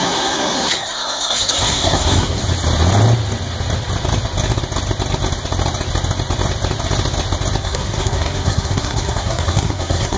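1972 De Tomaso Pantera's mid-mounted Ford 351 Cleveland V8 starting up. After a click about half a second in, the engine catches, revs briefly with a short rise in pitch, then settles into a steady idle.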